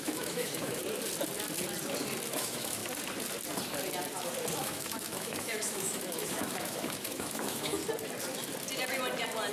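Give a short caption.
Many voices talking at once: crowd chatter as people mingle and congratulate one another.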